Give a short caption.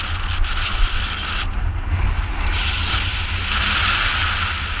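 Wind buffeting a GoPro HERO4 camera's microphone during a paraglider flight: a steady rush with a heavy low rumble.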